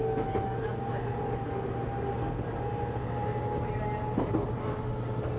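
Running noise of a JR Kyushu 813 series electric train heard from inside the front car: a steady rumble with a motor whine that fades out about three quarters of the way through, and a few clicks from the wheels on the track.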